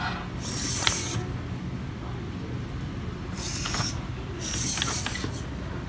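Hobby servo motors of a small Arduino-driven walking robot whirring in short bursts, each under a second long, with a few clicks from the gears as the legs swing.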